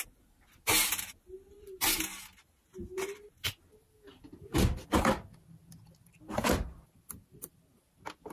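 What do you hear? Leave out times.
Loading and setting a Blomberg front-loading washing machine: towels rustling.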